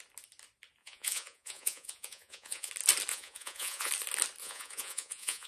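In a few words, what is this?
plastic bag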